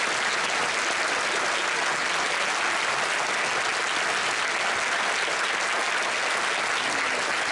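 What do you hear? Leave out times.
Audience applauding steadily.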